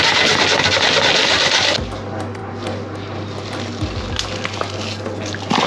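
A peeled onion being grated on a metal box grater: loud, quick repeated strokes that stop abruptly about two seconds in. After that comes a much quieter stretch of a spoon scooping minced meat from a plastic tray, with a few light scrapes and taps near the end.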